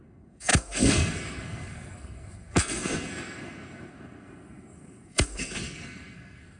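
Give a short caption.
Six-inch canister firework shells going off.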